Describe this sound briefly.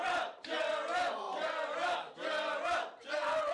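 A small crowd of young people shouting and cheering together in loud repeated bursts, several voices at once.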